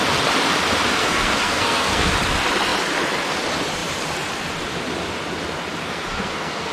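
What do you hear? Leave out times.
A river running over rocks below a bridge.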